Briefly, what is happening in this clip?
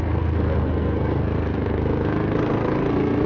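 Motorcycle engine running steadily while riding, under a loud, steady rush of wind and road noise.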